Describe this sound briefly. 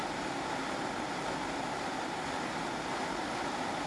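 Pressurised kerosene stove (Primus-type babour) burner burning with a steady, even roar that does not change.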